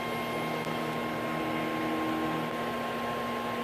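Steady electrical hum with a thin high whine over a faint hiss. Two faint ticks, about a second in and near three seconds.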